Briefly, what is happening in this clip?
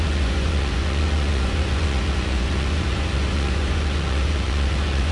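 A light aircraft's engine and propeller drone steadily in cruise, heard from inside the cockpit with rushing air noise, holding one pitch throughout.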